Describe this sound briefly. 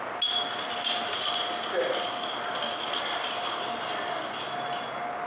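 Bar glassware clinking as a cocktail is mixed.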